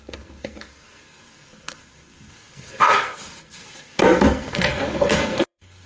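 Light taps as small metal cutting dies are set down on cardstock, then, from just under four and a half seconds in, a loud clatter and scrape as a clear plastic cutting plate is laid over them on a die-cutting machine's platform, cutting off abruptly about five and a half seconds in.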